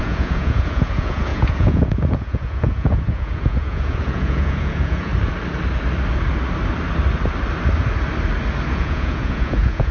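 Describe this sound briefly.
Volkswagen Golf driving at speed close by: steady engine and road noise with wind buffeting the microphone.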